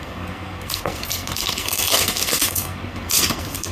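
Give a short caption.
Foil wrapper of a Pokémon card booster pack crinkling and tearing as it is gripped and ripped open by hand: scattered crackles.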